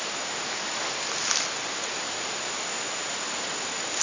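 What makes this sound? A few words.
insect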